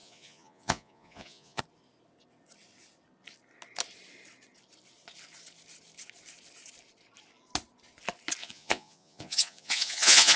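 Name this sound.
card pack wrapper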